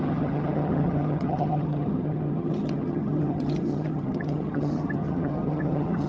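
Kia EV6 AWD GT-Line electric car driving, heard from inside the cabin: a steady rumble of tyres on the road through a bend, with a few faint ticks.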